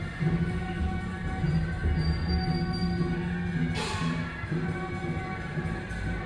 Sec., Hankou St., Wanhua Dist., Taipei City - Traditional temple festivals
Firework, Traditional temple festivals, Binaural recordings, Sony PCM D50 + Soundman OKM II, ( Sound and Taiwan - Taiwan SoundMap project / SoundMap20121115-2 )